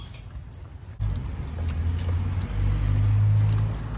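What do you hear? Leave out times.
Husky eating from its bowl, chewing and crunching raw chicken backs with sharp clicks.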